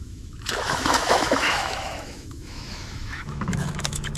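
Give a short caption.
Hooked bluefish thrashing and splashing at the water's surface, in several separate bursts of splashing as it fights the line.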